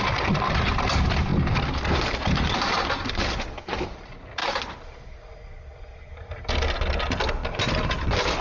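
Die-cast metal toy cars rattling and clattering as they roll over a plywood board, with sharp crashing and breaking noises. The noise is dense for the first half, quieter in the middle, broken by one sharp crash about four seconds in, loud again near the end, and cuts off suddenly.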